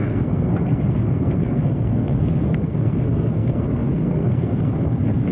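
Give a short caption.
Steady cabin roar of an Airbus A340-300 on approach, heard from a seat over the wing: its four CFM56 turbofans and the airflow past the fuselage, a deep even rumble with no change in level. A faint thin high whine runs along with it.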